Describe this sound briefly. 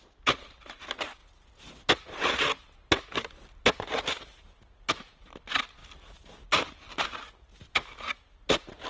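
Compact snow shovel digging into packed snow.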